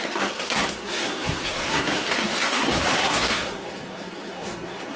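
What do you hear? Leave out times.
Plastic sheeting and bubble wrap rustling and crinkling as they are pulled off a new car fender.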